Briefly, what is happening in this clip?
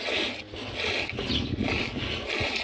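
A camel being milked by hand into a steel bowl.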